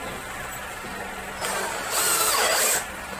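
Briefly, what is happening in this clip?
Cordless drill driving screws into plywood panels in two short runs.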